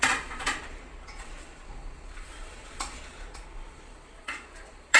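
A metal serving spoon clinking and scraping against a steel pot while rice is scooped out: a few sharp separate clicks, the loudest near the end.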